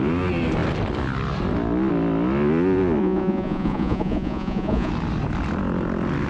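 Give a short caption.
Yamaha YZ250F's 250 cc four-stroke single-cylinder engine racing on a motocross track.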